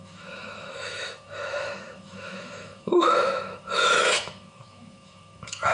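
A man breathing hard and gasping against the burn of a superhot chilli: faint breaths, then a loud voiced gasp about three seconds in, a forceful blowing exhale a second later, and another sharp breath near the end.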